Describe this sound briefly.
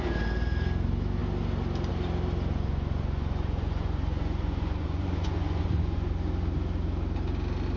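Jeep Wrangler's engine running steadily at low revs under load as the Jeep crawls up a steep sandstone ledge.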